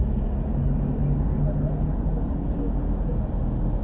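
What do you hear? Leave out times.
A car driving at low speed on city streets: steady low road and engine noise whose pitch shifts up and down with speed.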